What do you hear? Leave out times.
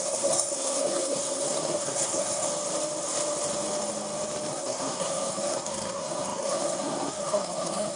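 Sieg SC2 mini lathe running fast with a steady motor whine while a parting tool cuts into a spinning metal bar.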